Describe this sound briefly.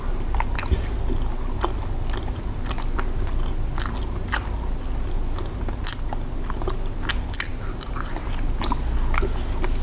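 Close-up chewing and biting of sweet potato and cassava snack balls, many small sharp clicks of mouth and bite sounds.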